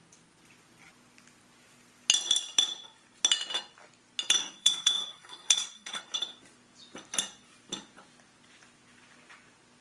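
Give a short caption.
Green ume plums and lumps of rock sugar dropped by hand into a glass storage jar, layered in turn for plum syrup. They clink and knock against the glass and each other in three runs of quick clinks, each clink ringing briefly in the jar.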